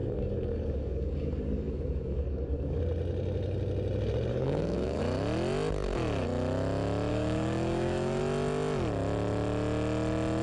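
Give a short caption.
2013 Camaro ZL1's supercharged 6.2-litre V8 exhaust at the tailpipes while driving.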